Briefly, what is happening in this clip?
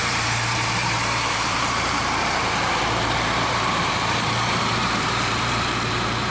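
Heavy diesel log trucks passing close by on a dirt road.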